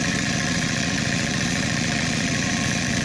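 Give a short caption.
A small engine running steadily, its drone unchanging throughout.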